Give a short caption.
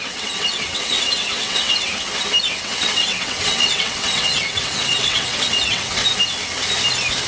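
Small thresher's spinning wire-toothed drum beating and stripping grain heads held into its hopper.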